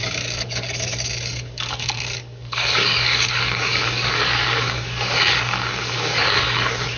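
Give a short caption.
Handheld battery milk frother running in a mug of coffee, whisking in creamer that has not yet blended, with two short pauses along the way.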